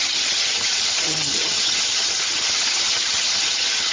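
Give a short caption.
Breaded chicken pieces deep-frying in hot ghee in a wok, making a steady, dense sizzle.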